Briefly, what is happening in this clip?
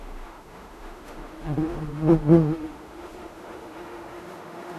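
Many bees buzzing together in a continuous drone that rises and falls.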